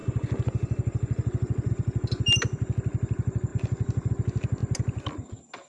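Motorcycle engine idling with an even, rapid low pulse, then switched off about two-thirds of the way through, cutting out abruptly. A brief sharp click sounds about two and a half seconds in.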